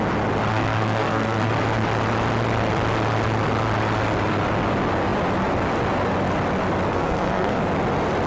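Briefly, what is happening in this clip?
Propeller and motor of an E-flite Eratix RC model plane running during its takeoff run and climb, heard from a camera on the plane: a steady drone mixed with heavy wind rush on the microphone.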